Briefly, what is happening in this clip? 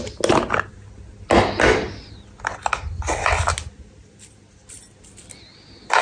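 Separate clinks and knocks of kitchen things being handled around a glass bowl.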